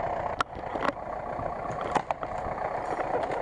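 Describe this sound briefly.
GAZ-66 truck's engine running under load as the truck crawls through forest mud.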